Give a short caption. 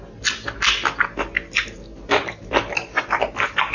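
Close-miked chewing and lip-smacking of a mouthful of rice and fish curry, a dense run of sharp wet clicks and smacks, with fingers squishing and pulling at the curried fish on the plate.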